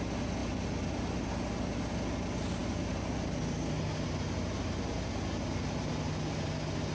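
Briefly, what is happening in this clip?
A small engine running steadily, with a steady hiss of water spraying from a rinse hose.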